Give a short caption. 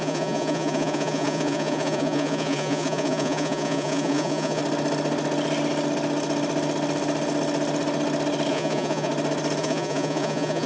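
Super 8 film projector running, a steady motor hum with the fast, even clatter of the film transport.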